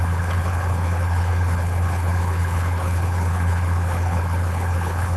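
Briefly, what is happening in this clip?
Electric feed mill machine running steadily, a loud, unchanging low hum as it mixes pig feed.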